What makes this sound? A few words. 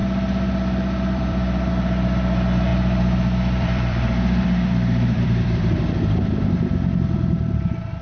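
drift car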